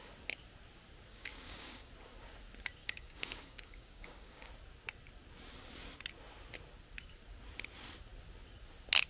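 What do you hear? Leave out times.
Balisong (butterfly knife) trainer being flipped: irregular sharp clicks and clacks as the handles swing and strike each other.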